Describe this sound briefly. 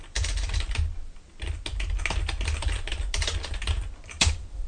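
Typing on a computer keyboard: short runs of key clicks with pauses between them.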